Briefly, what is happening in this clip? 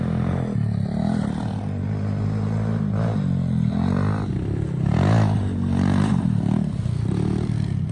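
Small four-stroke pit bike engines revving up and down under load on a dirt hill climb.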